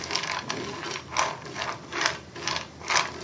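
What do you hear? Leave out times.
Skinless peanuts being stirred with a spatula in a frying pan as they toast on low heat, the nuts rattling and clicking against the pan and each other in repeated strokes.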